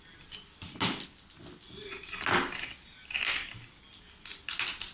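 Thin wire being pulled tight and wound around small nails on a wooden board, giving a few short, faint clicks and scrapes about a second apart.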